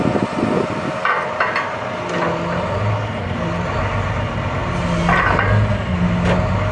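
International MaxxForce DT diesel running the Altec digger derrick's hydraulics as the auger and boom are moved, its note shifting, with a few short knocks about a second in and again about five and a half seconds in.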